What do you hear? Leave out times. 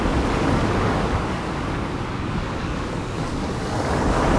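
Ocean waves.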